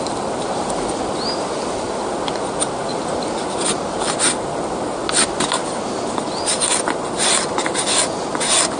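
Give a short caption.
Fallkniven Idun knife shaving curls off a split stick of suspected fatwood to make feather sticks.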